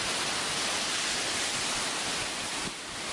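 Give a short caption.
Ocean surf breaking and washing in foam around the pier's pilings, a steady rush with brief dips, with wind rumbling on the microphone.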